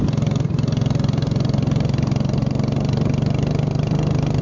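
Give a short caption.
Go-kart engine running steadily, its pitch drifting up and down a little.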